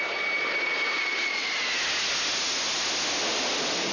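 Jet noise from a formation of four Mitsubishi T-2 trainers, each with two Adour turbofans, passing overhead: a loud, steady rush with a high engine whine that drops in pitch about two seconds in as the jets go by.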